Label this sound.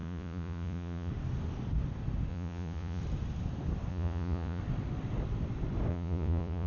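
wind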